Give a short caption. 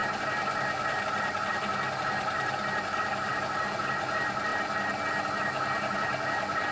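TOS FNK25A milling machine running steadily, its face cutter taking a slow, light finishing pass across an aluminium cylinder head: a constant machine whine with several steady tones and no change in pitch.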